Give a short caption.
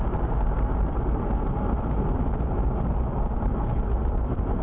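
Steady road noise inside a car moving at motorway speed: tyres on the tarmac, engine and wind.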